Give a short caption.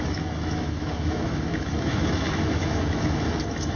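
Studebaker M29C Weasel tracked carrier's six-cylinder flathead engine running as the vehicle drives along, heard from on board.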